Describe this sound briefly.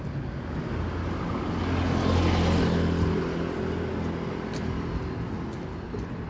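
Street traffic: cars and motor scooters passing one after another, each swelling up and fading away over an engine rumble.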